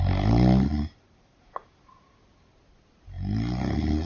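A man snoring: two long snores about three seconds apart, with a faint click between them.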